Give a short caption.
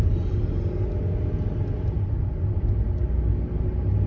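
Cabin noise of a VW California camper van driving up a mountain pass road: a steady low rumble of engine and tyres.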